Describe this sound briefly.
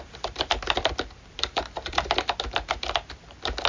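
Typing on a membrane keyboard with round retro typewriter-style keycaps.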